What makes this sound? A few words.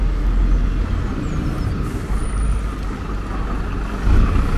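truck engine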